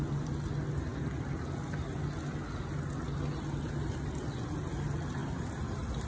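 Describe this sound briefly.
Steady splashing of a tiered plaza fountain.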